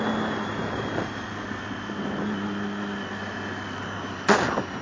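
Motorcycle engine running steadily at cruising speed, with wind rush. About four and a half seconds in, one short sharp puff of breath: the rider blowing to clear a hair from his mouth.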